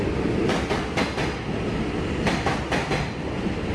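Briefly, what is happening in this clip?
R160 subway train pulling away, a loud rumble with its wheels clacking repeatedly over rail joints.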